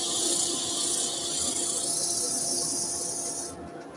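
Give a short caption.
Abrasive paper held against a sycamore plate spinning on a wood lathe.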